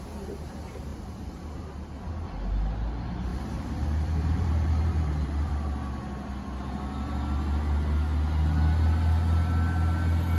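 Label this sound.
diesel train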